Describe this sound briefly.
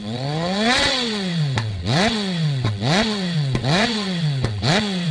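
Yamaha XSR900's inline three-cylinder engine through an aftermarket Arrow exhaust, free-revved at a standstill: repeated quick throttle blips, the pitch shooting up and dropping back each time.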